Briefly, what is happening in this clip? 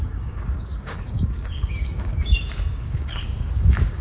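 Outdoor yard ambience: wind rumbling on the microphone, birds chirping and footsteps on grass and dirt.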